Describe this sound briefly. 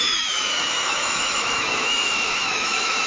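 StrikeMaster Lithium 24V electric ice auger drilling a hole through lake ice: after a short beep.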